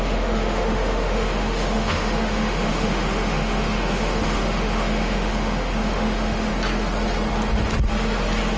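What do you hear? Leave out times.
Ninja Foodi Max multicooker running with its crisping lid shut: a steady fan whir with ribs sizzling inside.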